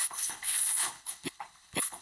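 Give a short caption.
A TIG welding torch's cable and hose being handled and uncoiled: irregular rustling, clicks and knocks as the rubber-sheathed lead and torch head are moved about and brought to the welder's front panel.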